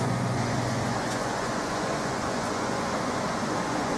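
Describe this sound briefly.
Steady mechanical hum and hiss.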